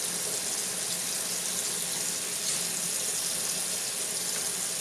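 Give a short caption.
Kitchen faucet running a steady stream of water into a stainless steel sink, a continuous splashing hiss.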